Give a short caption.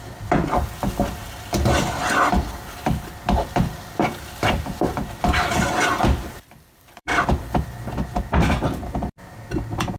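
Wooden spoon stirring thick semolina halva in a nonstick frying pan: irregular scrapes and knocks of the spoon against the pan.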